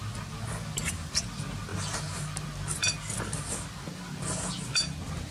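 A metal spoon clinking against a ceramic bowl while noodles are eaten: three sharp clinks, the loudest about two and a half seconds in and ringing briefly.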